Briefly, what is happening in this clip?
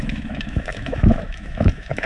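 Underwater sound picked up by a submerged action camera: water movement and gurgling bubbles over a low rumble, with many scattered sharp clicks and knocks.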